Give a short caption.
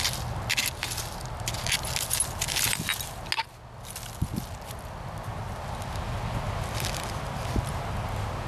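Hand digging tool scraping and knocking into root-filled dirt around a buried glass bottle, in a quick, irregular run of scrapes and clicks.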